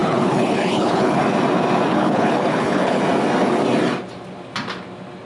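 Handheld butane kitchen torch burning with a steady rushing hiss as it toasts whipped cream; it cuts off suddenly about four seconds in.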